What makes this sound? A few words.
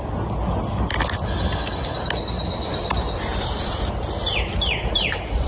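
bird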